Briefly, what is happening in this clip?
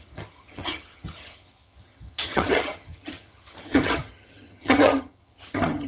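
Kitchen knife slicing a tomato on a plastic chopping board.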